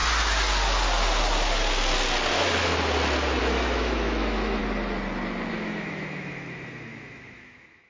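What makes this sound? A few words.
sound effect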